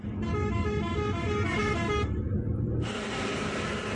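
A vehicle horn sounds a rapid run of short toots, several a second, over steady road and engine noise inside a moving car. The horn stops after about two seconds and the drive noise carries on.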